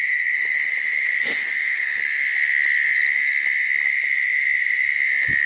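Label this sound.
cricket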